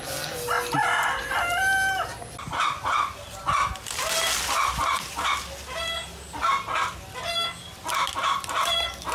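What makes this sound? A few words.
chicken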